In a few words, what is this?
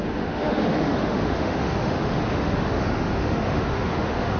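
ocean surf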